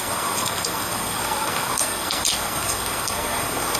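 Aluminium foil tape being handled and pressed by fingers onto the metal edge of an LCD panel frame: faint crinkling with a few sharp little clicks, bunched about two to two and a half seconds in.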